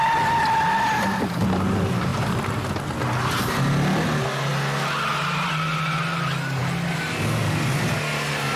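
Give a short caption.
A car doing handbrake turns.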